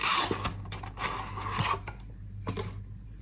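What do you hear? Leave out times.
Kitchen tap running into a stainless steel sink as food is rinsed in a mesh strainer.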